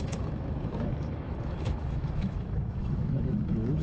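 Boat engine running steadily under a wash of water noise, with a single sharp knock about two seconds in.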